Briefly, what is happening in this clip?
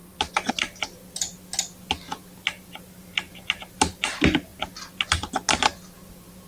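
Keys of a mechanical keyboard being typed on.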